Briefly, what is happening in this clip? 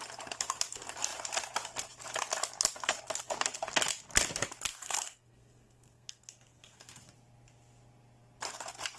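Clear plastic wrapping on a toy case crinkling and crackling under the fingers as it is handled and worked off, in dense rapid crackles.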